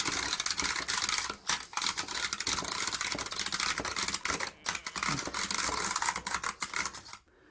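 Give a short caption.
Metal whisk beating milk and water in a Pyrex glass measuring jug: fast, continuous rattling and scraping of the metal against the glass as the liquid froths.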